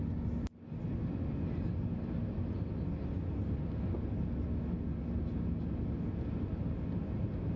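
Steady cabin noise of an Airbus A320's CFM56-5B engines in the climb after takeoff, heard inside the cabin over the wing, a deep even roar with a steady hum in it. A sharp click and a momentary dropout come less than a second in.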